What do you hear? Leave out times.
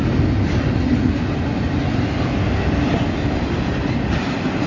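Double-stack intermodal freight train's well cars rolling steadily past, a continuous heavy rumble of steel wheels on the rails.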